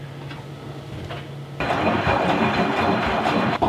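Front-loading washing machine running briefly with a loud, even hissing rush that starts abruptly about two seconds in and cuts off about two seconds later, followed by a click of the door latch.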